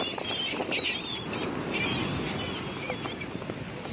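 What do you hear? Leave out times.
Steady wind and lapping-water noise.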